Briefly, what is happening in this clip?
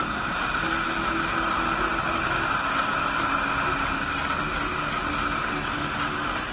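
Steady hiss of a dental suction mouthpiece drawing air and saliva from the patient's mouth.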